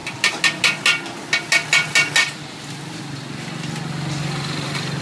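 A metal spatula clinking against a steel wok about nine times in two quick runs, each clink ringing briefly. A steady low hum follows in the second half.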